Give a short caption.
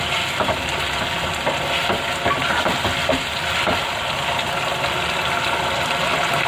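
Sauce with onions and capsicum sizzling in a nonstick kadai while a plastic spoon stirs it.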